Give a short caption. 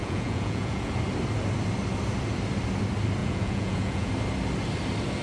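Steady rushing air and low hum of a parked Boeing 777's cabin ventilation and systems, with a faint steady high tone running through it.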